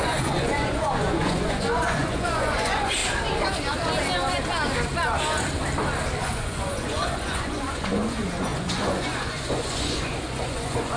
Zhongxing Rd., Banqiao Dist., New Taipei City - Walking un the traditional market
Walking in the traditional market
Sony PCM D50+ Soundman OKM II
17 June 2012, 07:55